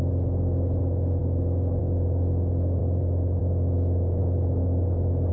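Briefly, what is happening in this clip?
Light single-engine airplane's piston engine and propeller at full takeoff power, a steady low drone heard from inside the cockpit during a long, slow takeoff roll on a soft, muddy strip.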